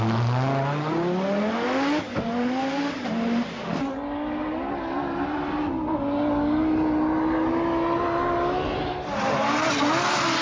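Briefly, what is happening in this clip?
Audi Sport quattro S1 Group B rally car's turbocharged five-cylinder engine at full throttle. Its pitch climbs in steps as it shifts up through the gears.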